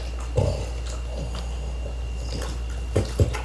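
French bulldog eating strands of plain spaghetti from a hand, with faint eating sounds: one short sound about half a second in, then a quick run of about five short mouth sounds near the end, over a steady low hum.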